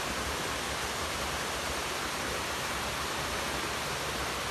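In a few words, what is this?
waterfall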